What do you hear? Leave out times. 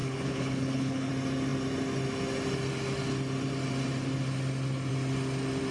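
Small propeller aircraft's engine and propeller at takeoff power, heard from inside the cabin as a loud, steady drone.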